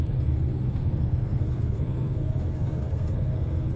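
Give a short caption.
Scania L94IB bus with its DC9 five-cylinder diesel engine and ZF Ecomat 5HP600 automatic gearbox, heard from inside the cabin while driving and pulling away, with a low engine rumble and a whine from the gearbox.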